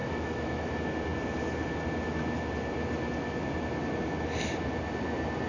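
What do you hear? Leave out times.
Steady cabin noise of an Airbus A319 climbing after takeoff: jet engine drone and rushing airflow with a few steady whining tones, unchanging in level.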